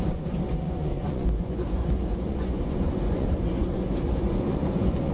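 Airbus A320 landing rollout heard from inside the cabin: a steady low rumble of the wheels on the runway and the engines as the jet decelerates with spoilers raised, with a few faint clicks and rattles.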